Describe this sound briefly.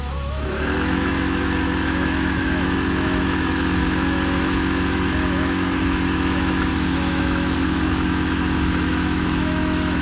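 Two single-cylinder four-stroke scooter engines, a Honda Activa 125 and a TVS Jupiter 110, held at high revs under heavy load as the scooters pull against each other on a rope.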